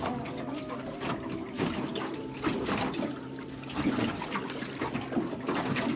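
Water splashing and trickling, with a steady low hum underneath.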